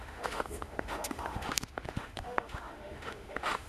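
Footsteps crunching on a thin layer of snow over a walking path, as a series of sharp, irregular crunches, with a steady low rumble beneath.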